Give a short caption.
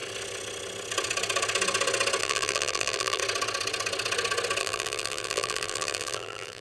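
Scroll saw running with a steady rattling chatter as its blade cuts dovetails in a thin board.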